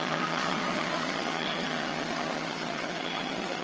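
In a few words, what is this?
ambient noise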